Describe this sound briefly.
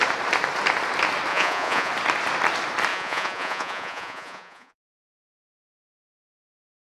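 Audience applause.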